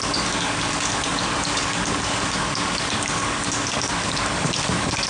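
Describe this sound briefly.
Hot oil sizzling and crackling in woks as spring rolls and battered bananas deep-fry, a steady fine spatter with a low hum underneath.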